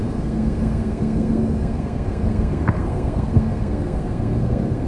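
Steady city street traffic rumble, with a single sharp click from a Canon T6 DSLR's shutter about three seconds in and a softer knock just after it.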